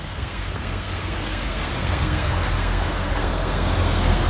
Soundscapes > Urban
A bus passing the recorder in a roundabout. The sound of the bus engine and sound of rain can be heard in the recording. Recorded on a Samsung Galaxy A54 5G. The recording was made during a windy and rainy afternoon in Tampere.
bus, driving, rain